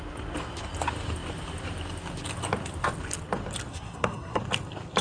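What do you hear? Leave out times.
Close-miked chewing and mouth smacking with many short sharp clicks, from eating rice, fried chicken and fried catfish with raw cabbage by hand. A steady low hum runs underneath.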